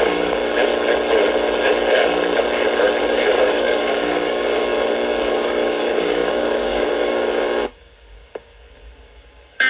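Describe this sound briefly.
Emergency Alert System test on FM radio through a small radio speaker.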